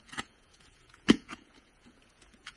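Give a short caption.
Wood being chopped with a blade, in sharp single strokes.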